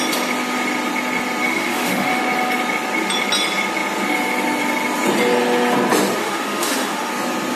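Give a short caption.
Hydraulic power pack of a 60-ton deep-draw press (electric motor and pump) running steadily with a whining hum.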